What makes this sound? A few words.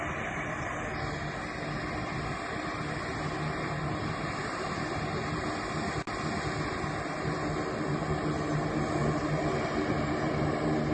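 turboprop airplane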